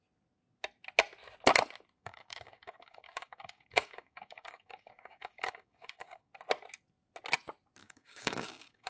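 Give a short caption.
Foam mesh packing sleeves being pulled off plastic toy appliances, crinkling and rustling.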